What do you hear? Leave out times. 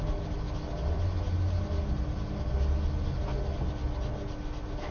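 Prismacolor coloured pencil rubbing on paper in short shading strokes.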